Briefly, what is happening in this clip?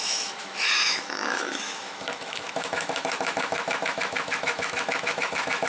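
Rapid scratching on a cotton T-shirt's printed front as it is scraped to distress it.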